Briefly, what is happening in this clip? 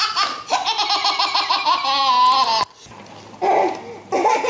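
A baby belly-laughing hard in long runs of quick, high-pitched giggles, breaking off briefly and starting again several times.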